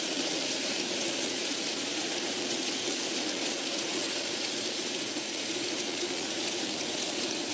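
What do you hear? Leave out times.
N gauge model locomotive hauling a train of hopper wagons past: a steady whirr and rumble of motor and wheels on the track. It grows louder as the train approaches.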